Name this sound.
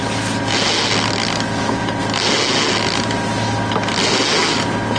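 boat hull water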